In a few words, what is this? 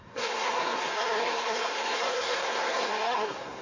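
freight train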